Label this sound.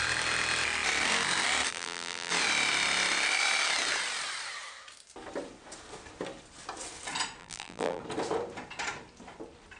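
drill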